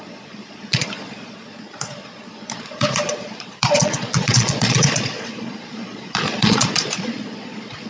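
Typing on a computer keyboard. A few single keystrokes come first, then quick runs of key clicks, the longest lasting about a second and a half near the middle.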